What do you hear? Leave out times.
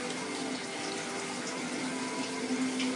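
A Schnauzer eating wet dog food from a bowl: wet chewing and smacking with many small, quick clicks.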